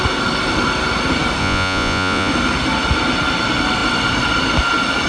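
Steady mechanical hum of laboratory equipment running around a vacuum chamber, with a steady high-pitched whine over it.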